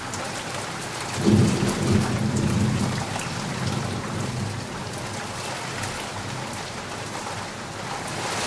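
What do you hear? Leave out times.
Heavy rain falling steadily.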